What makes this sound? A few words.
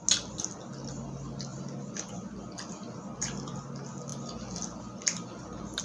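shrimp shell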